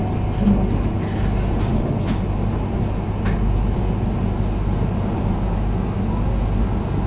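Steady running noise of a Yamagata Shinkansen Tsubasa train heard from inside the passenger car while it travels on the conventional single-track line: a low rumble with a few faint clicks.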